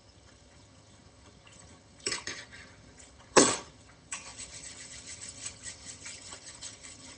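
Hands rubbing together briskly close to the microphone, a steady run of fine rapid strokes. It starts just after a single loud sharp sound about three and a half seconds in.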